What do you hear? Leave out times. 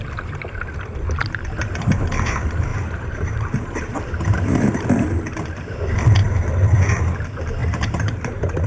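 Wind and water rushing aboard an 18ft skiff sailing at speed: a gusting low rumble of wind buffeting the onboard camera microphone, with a hiss of water and spray along the hull and a few small knocks.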